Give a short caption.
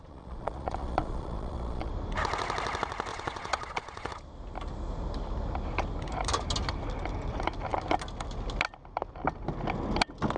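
Airsoft guns firing in rapid bursts: a dense run of sharp clicks and cracks that comes in thicker volleys several times.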